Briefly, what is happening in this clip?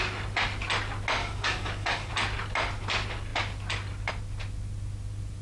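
Wooden handloom at work.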